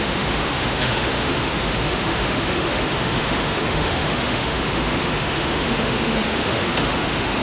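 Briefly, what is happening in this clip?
Steady, even roar of falling water from Niagara Falls.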